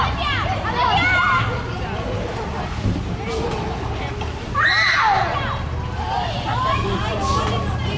Montreal: Westmount municipal pool - Westmount municipal pool
equipment used: Marantz
Kids playing at Westmound municipal pool
QC, Canada, 27 June 2009